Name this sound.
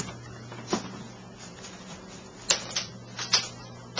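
clicks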